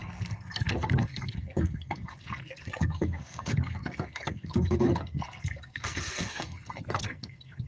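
Kayak paddle strokes: the blades of a double-bladed paddle dipping into the water on alternate sides, with splashing and water dripping off the blades in irregular strokes.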